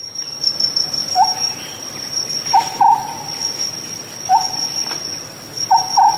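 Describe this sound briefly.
Nature ambience: insects trilling in one steady high tone.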